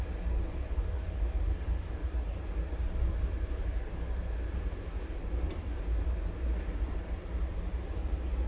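Steady low rumble of a moving train in motion, with a brief sharp click a little past halfway.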